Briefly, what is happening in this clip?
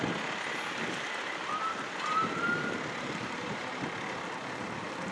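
Parade vehicles passing slowly on wet pavement, engines running and tyres on the wet road.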